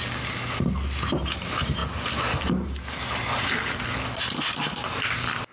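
A sharpening stone being handled and set into a metal clamp-style stone holder: rustling and scraping with several sharp knocks and clacks. The sound cuts off abruptly near the end.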